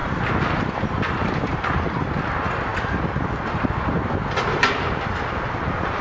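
Distant demolition: a crane's clamshell bucket crunching a reinforced concrete column, heard as a steady rumble of machinery and wind with scattered cracks and clanks. The sharpest crack comes about four and a half seconds in.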